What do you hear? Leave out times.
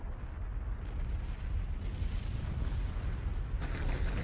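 Recorded volcanic eruption.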